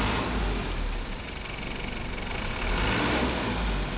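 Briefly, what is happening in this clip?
Truck engine revved up and down over and over as the accelerator pedal is pressed and released.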